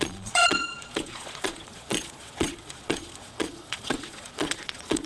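Ice chisel chopping a hole through thick ice, with sharp, even strikes about twice a second. There is a short metallic ring just under half a second in.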